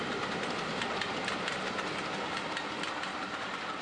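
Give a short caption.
A narrow-gauge train's carriages rolling past, wheels clicking over the rail joints.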